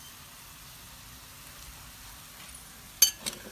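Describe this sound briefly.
Hard objects clinking together.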